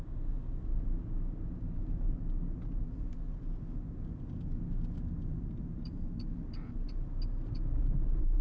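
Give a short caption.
Renault ZOE R110 electric car driving in town traffic, heard from inside the cabin.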